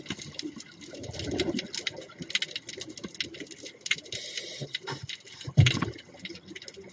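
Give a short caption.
Scuba diver breathing through a regulator underwater: a short high hiss on each inhale alternates with a low burst of bubbles on each exhale.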